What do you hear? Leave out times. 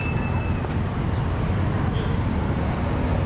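Steady traffic noise of a busy street.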